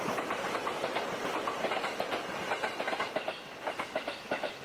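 A short electric commuter train passing close by on a conventional line, its steel wheels clattering over the rail joints in a quick, uneven run of clacks over a steady rushing rumble.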